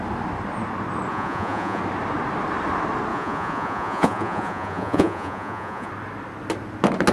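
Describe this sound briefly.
Pontiac Fiero hood latch and plastic hood release handle, with their cables, knocking and clattering against a tabletop as they are handled and laid down.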